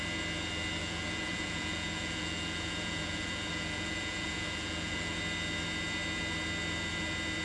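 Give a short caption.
A steady, unchanging hum with several fixed higher tones above a strong low drone.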